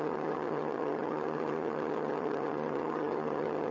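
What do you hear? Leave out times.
Steady, loud cabin roar of a jet airliner in flight, engine and airflow noise heard from a window seat.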